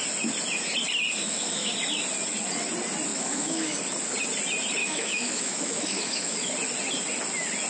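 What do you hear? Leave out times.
Rural dusk ambience: a steady high-pitched insect trill throughout.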